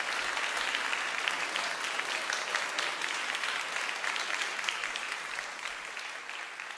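Audience applauding with dense clapping that fades out gradually toward the end.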